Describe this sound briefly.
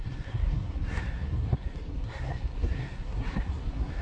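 Wind buffeting the action camera's microphone as a road bike rides along at speed: a steady low rumble with scattered light ticks.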